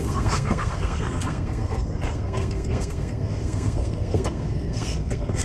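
A dog panting steadily.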